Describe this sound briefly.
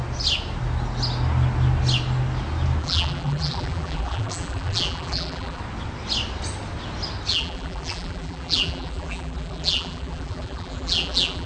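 A small songbird calling.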